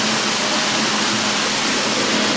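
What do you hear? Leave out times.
Minitrix N-gauge model trains running on the track, a steady noise throughout.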